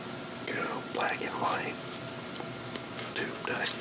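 Close-miked handling of a catalog's thin paper pages: a sharp tick about half a second in, a brief rubbing rustle around a second and a half, and a few more ticks near the end.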